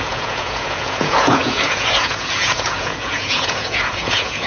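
Pineapple sauce bubbling in a wok as it thickens with potato starch, stirred with a spatula, with a brief whine-like sound about one and a half seconds in.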